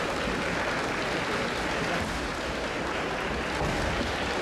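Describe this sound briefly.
Spectators clapping steadily in a large gymnasium, an even wash of applause.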